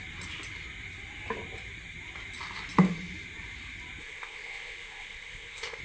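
Sweet corn vadas deep-frying in hot oil on a low flame: a steady soft sizzle with scattered small crackles. A few light knocks, about four across the stretch, the clearest about two and a half seconds in.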